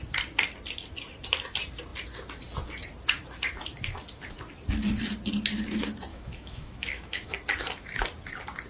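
Cat licking and eating juicy watermelon flesh: quick, irregular wet clicks and smacks of its tongue and mouth, with a short low hum about halfway through.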